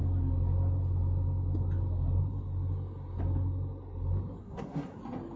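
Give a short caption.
JCB 3DX backhoe loader's diesel engine running as the backhoe digs.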